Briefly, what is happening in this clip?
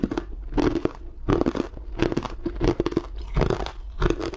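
Hard ice being bitten and chewed close to a clip-on microphone.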